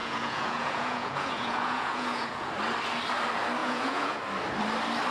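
Lifted diesel mud race truck's engine held at high revs under full load, its pitch wavering slightly, with the loud steady rush of oversized tires spinning and slinging mud.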